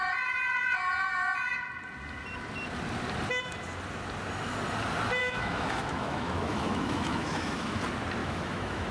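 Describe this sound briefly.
Dutch ambulance two-tone siren alternating between a high and a low note.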